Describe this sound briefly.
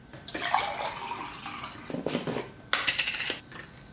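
Clinks and knocks of a drinking glass, a plastic supplement tub and its lid being handled and set down on a kitchen counter, several separate short clatters.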